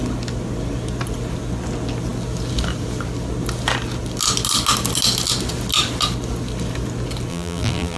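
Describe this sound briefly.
Close-miked chewing of boiled seafood.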